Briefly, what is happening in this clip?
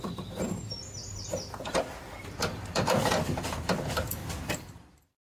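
Hands fitting wiper wheelboxes and the wiper drive cable to a car body: scattered clicks, knocks and rattles of small metal parts against the bodywork.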